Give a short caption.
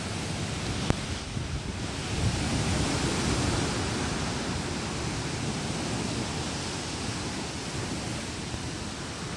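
Wind rumbling on the microphone over a steady outdoor noise haze.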